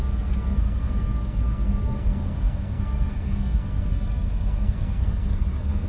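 Steady low rumble of engine and tyre noise inside a moving car's cabin.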